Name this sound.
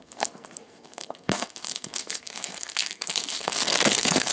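plastic wrap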